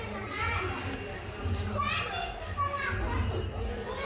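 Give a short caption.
Children's voices in the background, talking and playing, over a steady low hum.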